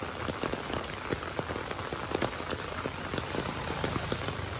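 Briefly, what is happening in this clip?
Heavy rain falling on open lake water: a steady, dense hiss made of countless small drop impacts, even throughout.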